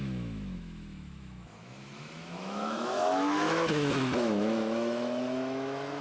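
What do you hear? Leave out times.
BMW E46 M3's S54 straight-six through a Rogue Engineering El Diablo exhaust, blipped several times. Each rev climbs quickly and falls away more slowly.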